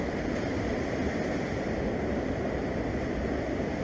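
Fast mountain river rushing steadily: a constant, even wash of turbulent water in flood.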